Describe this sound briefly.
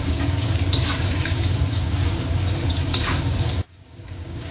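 Battered chicken pieces deep-frying in a wok of hot oil: steady sizzling over a low rumble, with occasional pops.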